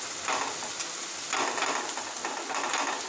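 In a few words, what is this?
stirring food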